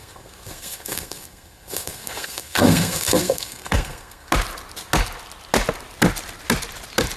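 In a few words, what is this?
hatchet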